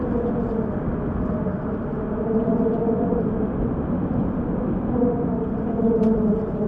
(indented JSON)
{
  "title": "Neos Kosmos, Athens - wind in window",
  "date": "2016-04-08 18:40:00",
  "description": "Interconti hotel, wind blowing through a window\n(Sony PCM D50)",
  "latitude": "37.96",
  "longitude": "23.72",
  "altitude": "68",
  "timezone": "Europe/Athens"
}